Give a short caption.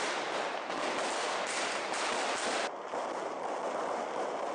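Street fireworks going off all around: a dense crackling and hissing din of firecrackers and rockets with frequent sharp bangs.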